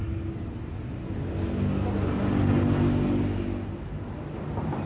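A motor vehicle's engine passing close by on a street, growing louder to a peak about three seconds in and then fading.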